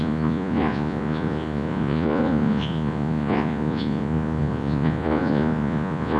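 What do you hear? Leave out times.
Tennis ball struck back and forth in a long baseline rally.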